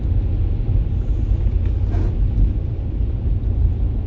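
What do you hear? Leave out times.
Steady low rumble in a wet underground parking garage, with a few brief sharp sounds scattered through it.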